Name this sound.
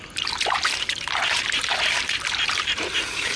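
mud squelching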